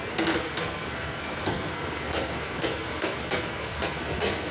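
About ten sharp clicks at an uneven pace over a steady hiss.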